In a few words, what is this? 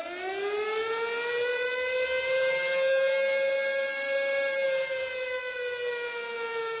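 siren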